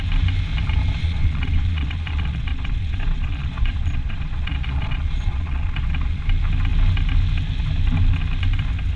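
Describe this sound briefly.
Wind rushing over the microphone of a wing-mounted action camera on a hang glider in flight.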